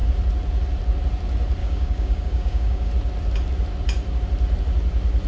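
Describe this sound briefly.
Towboat diesel engines running steadily under way, pushing a barge tow: a continuous low drone with a few steady hum tones over it.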